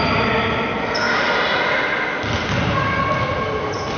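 Basketball bouncing on a wooden gym court during live play, with a few short high squeaks and players' voices in the hall.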